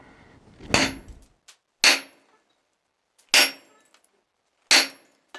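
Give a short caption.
Hand hammer striking red-hot steel on an anvil, each blow with a short metallic ring.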